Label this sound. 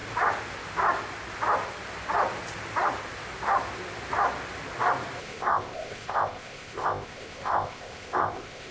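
dog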